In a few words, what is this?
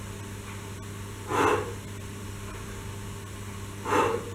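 breathing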